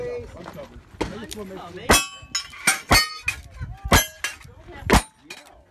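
A string of revolver shots at steel targets, roughly one a second, with the steel plates ringing after the hits.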